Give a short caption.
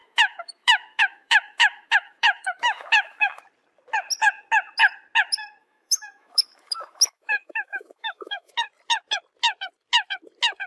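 Eurasian coot calls.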